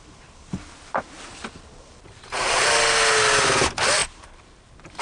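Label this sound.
cordless drill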